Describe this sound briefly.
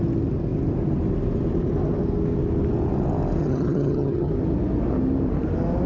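Several motorcycle engines running together at idle, with the nearby camera bike's engine steady underneath.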